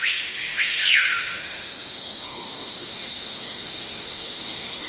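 Steady high-pitched insect chorus, with a bird's whistled call that sweeps up steeply and slides back down in the first second or so.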